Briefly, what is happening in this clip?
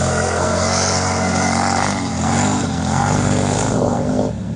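ATV engine revving hard as the quad ploughs through deep mud and water.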